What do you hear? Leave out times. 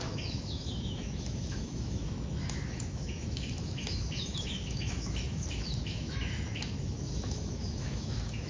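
Several birds singing and calling.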